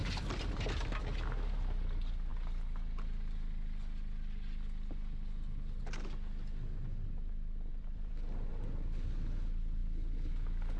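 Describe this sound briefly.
A vehicle on all-terrain tyres driving through loose sand: a steady low engine and tyre rumble, with occasional sharp clicks and knocks.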